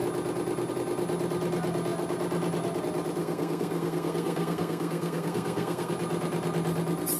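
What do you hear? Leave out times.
CNY E900 portable embroidery machine stitching a design: a rapid, steady rattle of needle strokes over the hum of its motor.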